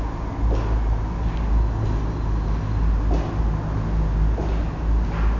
radevormwald, elberfelder straße: fußgängertunnel - the city, the country & me: pedestrian underpass
the city, the country & me: may 8, 2011